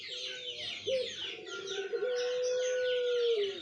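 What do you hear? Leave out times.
Puter pelung, a domestic turtle dove bred for its long coo, cooing over and over.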